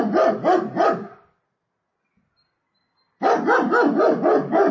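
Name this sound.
dog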